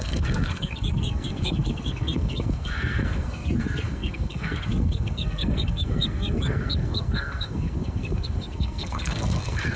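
Common goldeneye ducklings peeping: a rapid, continuous run of short, high, upward-sliding peeps. From about two and a half seconds in, a lower call repeats roughly every second for several seconds.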